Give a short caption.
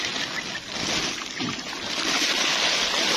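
Water rushing and splashing out of a plastic fish-transport bag into a slotted plastic basket as live common carp are tipped out.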